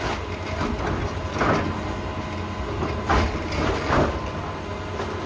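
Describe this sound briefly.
John Deere excavator's diesel engine running steadily while its bucket and thumb tear apart a wooden building, with repeated sharp cracks of splintering timber and knocks of debris.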